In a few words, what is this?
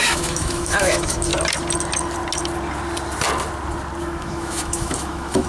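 handsaw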